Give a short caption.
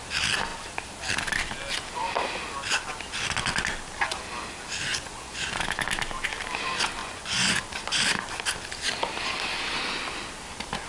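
Carving knife slicing shavings from a green wood spoon.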